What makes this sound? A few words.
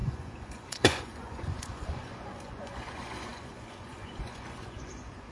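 river water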